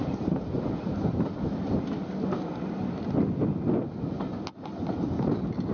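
Rumble and rattle of a railway passenger carriage running along the track, heard at an open carriage window. A single sharp click about four seconds in.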